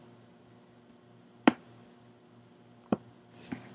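A few isolated clicks from a computer keyboard and mouse: two sharp ones about a second and a half apart, with fainter ticks near the end.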